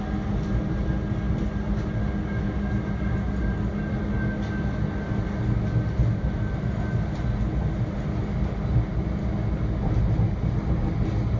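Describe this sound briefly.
Cabin sound of a diesel railcar running between stations: a steady low rumble of engine and wheels on the track.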